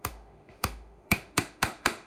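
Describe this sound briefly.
Hammer tapping wet veg-tan leather stretched over a shoe last, molding a new heel counter. A few slower strikes.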